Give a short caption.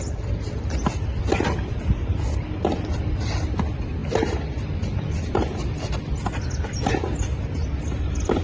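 Tennis rally.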